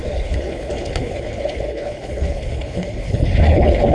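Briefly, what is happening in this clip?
Muffled underwater sound heard through a camera's waterproof housing.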